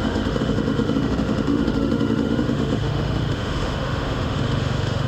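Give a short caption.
KTM 300 two-stroke enduro dirt bike running steadily at a low riding speed, heard from on the bike.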